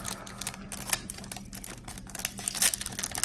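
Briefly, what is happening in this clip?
Foil wrapper of a Panini Illusions trading card pack crinkling and tearing as it is pulled open by hand, in quick irregular crackles.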